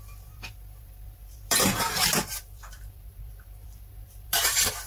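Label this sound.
cookware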